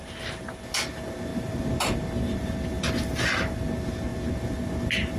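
A few light clicks about a second apart: a knife tip tapping on a metal baking sheet as crosses are scored into rolled-out bread dough, with soft handling of the dough.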